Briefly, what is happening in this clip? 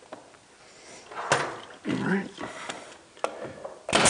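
Crown molding being handled and fitted at an outside corner.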